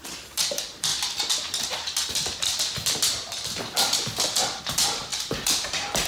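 A dog's claws clicking on a hardwood floor as it walks around: quick, irregular taps, several a second.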